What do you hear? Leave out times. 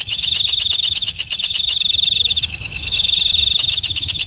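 Walang kecek, a leaf-mimic katydid, stridulating.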